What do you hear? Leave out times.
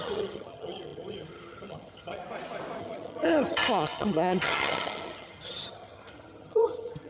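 A man grunting and exhaling hard as he strains through heavy reps of incline bench press on a Smith machine.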